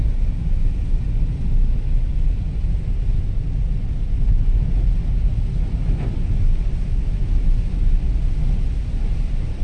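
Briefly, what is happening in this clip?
Steady, loud low rumble of a car driving on a wet highway in heavy rain, heard from inside the cabin: tyre and road noise mixed with rain on the car.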